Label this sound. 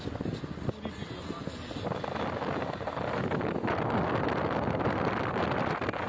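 car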